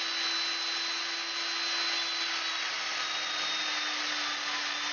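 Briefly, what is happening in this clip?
Evolution Rage 5-S table saw's 1800-watt motor running at full speed as the blade cuts a 3x3 wooden fence post.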